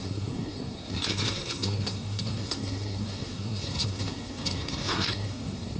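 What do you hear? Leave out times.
Paper rustling in several short bursts as the pages of a sample book of printed labels are handled and turned, over a steady low hum.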